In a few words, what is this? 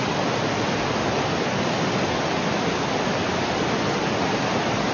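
noise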